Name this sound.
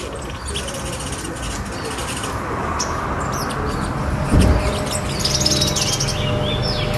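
sunbird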